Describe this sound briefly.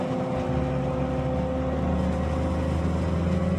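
Forage harvester and tractor engines running steadily while chopping maize, with a constant high whine over the diesel drone.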